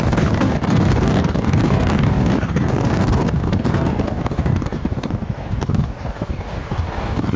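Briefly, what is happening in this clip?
Road and engine noise heard from inside a moving car, with wind buffeting the microphone.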